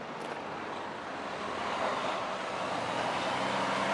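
Road traffic passing close by, the noise of an approaching heavy truck swelling from about one and a half seconds in, with a low engine hum under the tyre noise near the end.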